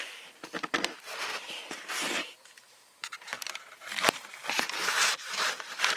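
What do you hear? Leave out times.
Camera being handled close to its microphone and set in place.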